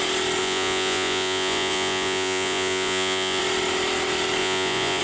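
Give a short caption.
Gravity-feed air spray gun hissing steadily as it sprays paint, with the steady hum of the air compressor that feeds it.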